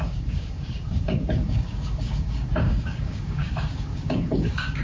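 Marker pen writing on a whiteboard: a series of short, faint, irregular strokes as words are written out.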